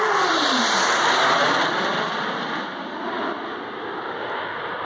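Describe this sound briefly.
A formation of Blue Angels F/A-18 Hornet jets flying low overhead.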